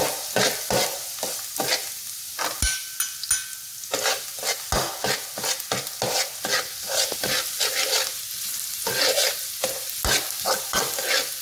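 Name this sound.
wok stir-frying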